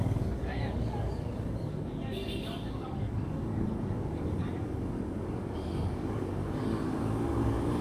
Cancha de futbol, Mompós, Bolívar, Colombia - Partido en la tarde
Un grupo de jóvenes juegan fútbol en una cancha de tierra junto al río Magdalena
Depresión Momposina, Bolívar, Colombia